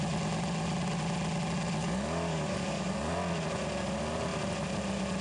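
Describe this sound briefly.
1976 Mercury inline-six two-stroke outboard engine running steadily at idle on the transom.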